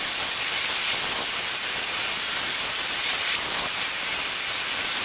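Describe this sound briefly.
Laser engraving machine at work on an acrylic block: a steady hiss with faint, scattered ticks.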